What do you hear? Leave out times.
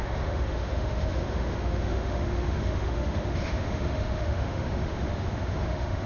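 International semi tractor's MaxxForce 13 diesel engine and road noise droning steadily inside the cab while cruising.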